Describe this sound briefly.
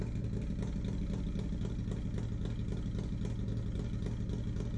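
1994 Harley-Davidson Road King's 80-cubic-inch Evolution V-twin, breathing through a CV40 carburettor and a Screamin' Eagle 2-into-1 exhaust, running steadily and loudly. This is the bike's sound with its carburettor fault, which the owner says makes it stumble and miss on light throttle.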